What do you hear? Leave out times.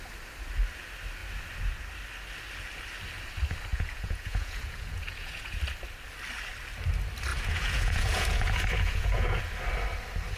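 Wind buffeting the microphone in gusts over the hiss and splash of breaking surf and foam washing around a sea kayak's hull.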